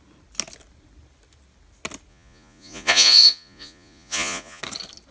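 Tiny metal screws and small parts from a model locomotive clicking and rattling as they are handled on the workbench: single clicks about half a second and two seconds in, a louder rattle about three seconds in, then a run of clicks and scrapes near the end.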